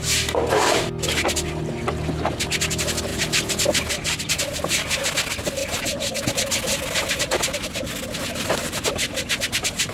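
Scrubbing: quick, repeated rubbing strokes over a computer part being cleaned.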